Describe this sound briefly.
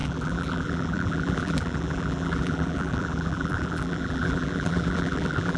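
Steady rumbling background noise with a constant mid-pitched hum, and a few faint ticks.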